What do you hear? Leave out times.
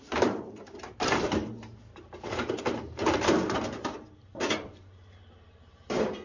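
Sheet-steel outer cover of a microwave oven being worked loose and lifted off its chassis: many separate knocks and metallic clatters, irregular throughout.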